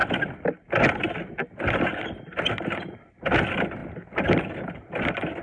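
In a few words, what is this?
trampoline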